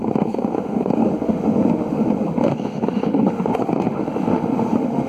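Wind buffeting a handheld phone's microphone on a moving bicycle: a loud, steady rush with many quick crackles.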